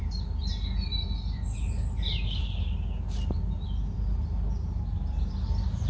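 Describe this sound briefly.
Small birds chirping and singing in woodland over a low rumble.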